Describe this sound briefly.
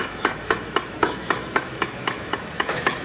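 Short hand adze chopping into the hollow of a wooden bowl blank.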